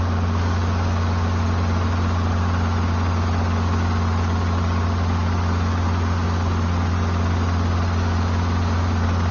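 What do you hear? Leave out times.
Helicopter running steadily: a constant low, deep drone with a few fixed tones above it, unchanging in pitch and level.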